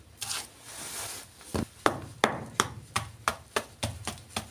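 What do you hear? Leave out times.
Wooden stick grinding and crushing soft gym chalk powder in a round container: long stretches of gritty scraping and crunching.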